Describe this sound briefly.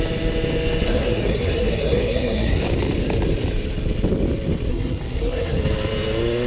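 Small-displacement racing motorcycle engine heard onboard at speed.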